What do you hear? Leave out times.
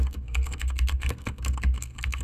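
Rapid keyboard typing.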